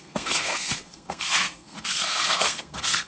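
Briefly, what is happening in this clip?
Blue shop towel wiping across a freshly machined cast-iron drill press table: soft cloth-on-bare-metal rubbing in a series of uneven strokes.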